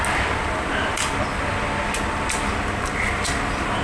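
Eating sounds at a table: a handful of sharp small clicks and crunches, irregularly spaced, from handling and chewing crispy fried food, over a steady low hum.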